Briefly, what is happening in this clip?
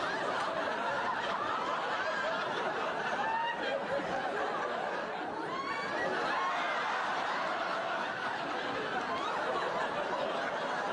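Studio audience laughing continuously, many voices overlapping with chuckles and higher squeals of laughter.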